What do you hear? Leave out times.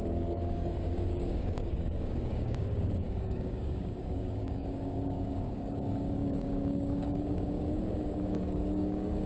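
2009 Mustang GT's 4.6-litre V8, heard from inside the cabin while it is driven hard on a race track, with road and tyre noise.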